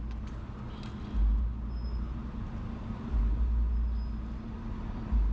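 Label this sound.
wind noise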